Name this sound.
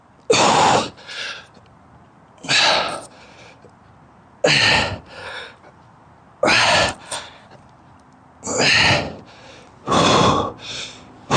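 breathing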